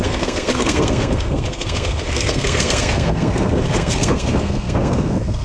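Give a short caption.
Mountain bike rolling fast down a dirt and rock trail: tyres crunching over the ground and the bike rattling over bumps, with heavy wind rumble on a handlebar-mounted microphone.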